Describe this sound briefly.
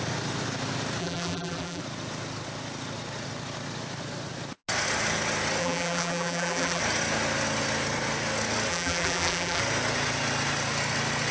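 Small all-terrain vehicle engine running steadily under load.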